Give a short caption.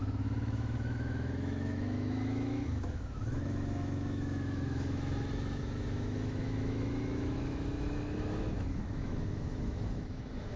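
Motorcycle engine heard from the bike itself, pulling up through the gears.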